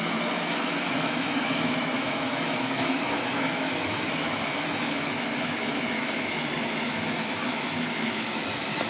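Hirschmax Eurobots Cleanbot W28 window-cleaning robot running steadily on the glass: a constant motor and fan noise with a low hum and a faint high whine that wavers slightly as it moves.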